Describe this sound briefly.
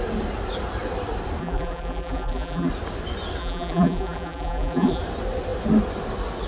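Birds chirping over a low, steady outdoor rumble.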